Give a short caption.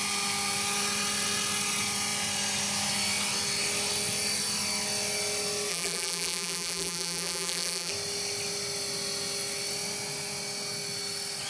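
E-sky CPX electric radio-controlled helicopter flying: a steady high-pitched whine from its motor and rotor head, wavering slightly in pitch.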